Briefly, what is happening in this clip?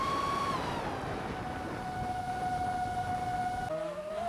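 FPV quadcopter motors whining over a rush of air, the pitch shifting with the throttle: it rises, settles lower.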